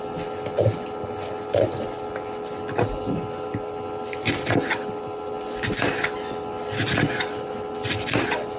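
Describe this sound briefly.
Chef's knife chopping cucumber and jalapeño on a wooden chopping board.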